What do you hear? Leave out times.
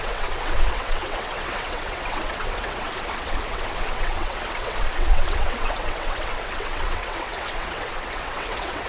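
Shallow mountain stream rushing over a rocky bed, a steady splashing hiss.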